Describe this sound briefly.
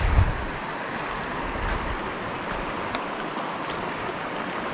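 Steady rush of running creek water, with occasional low wind buffets on the microphone.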